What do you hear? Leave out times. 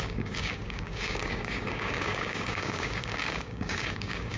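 Irregular crinkling and rustling of something being handled, full of small clicks.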